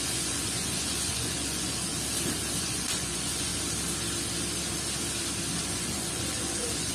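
Diced raw meat sizzling steadily in a hot frying pan as it is seared, with one light click about three seconds in.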